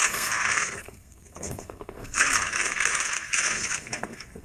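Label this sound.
paper bag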